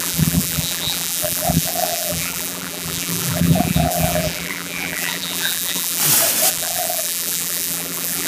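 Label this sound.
dove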